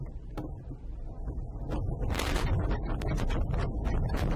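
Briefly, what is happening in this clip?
AS-K 21 glider rolling over grass on its takeoff roll, heard inside the cockpit: irregular knocks and rattles from the wheel and airframe over a low rumble, growing louder and denser as it gathers speed.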